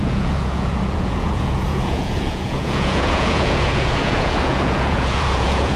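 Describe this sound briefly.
Ocean surf washing onto a beach, with wind buffeting the microphone as a low rumble.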